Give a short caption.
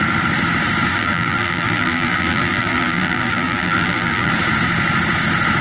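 Fiat 640 tractor's four-cylinder diesel engine running steadily under load, driving a thresher whose drum whirs and rattles as dry crop is fed through.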